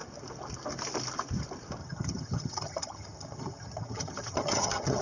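Sea water lapping against the wooden hull and bamboo outrigger of a small outrigger fishing boat, with a steady hiss of wind. Small knocks throughout and a louder burst of knocks about four and a half seconds in.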